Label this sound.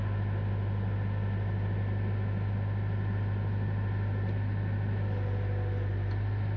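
skid steer engine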